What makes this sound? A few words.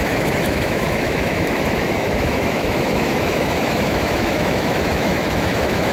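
ocean surf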